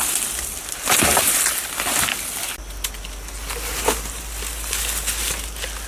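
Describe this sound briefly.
Rotten wood crackling and crunching as it is broken apart by hand, in scattered snaps.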